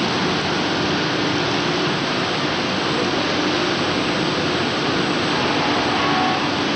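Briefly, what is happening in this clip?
Steady rushing din of a plastic tube extrusion line: water running and spilling from the cooling tank together with the machinery running. It is an even, unbroken noise with no distinct knocks or rhythm.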